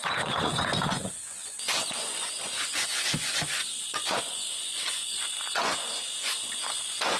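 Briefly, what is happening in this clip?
A shovel scraping and turning sand-cement mortar on concrete.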